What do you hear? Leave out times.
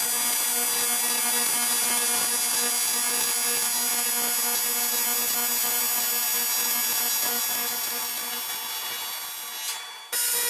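AC TIG welding arc on aluminum.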